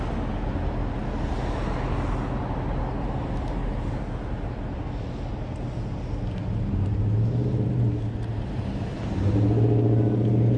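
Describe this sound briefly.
City street traffic heard from a moving e-bike: a steady rush of passing cars and road noise.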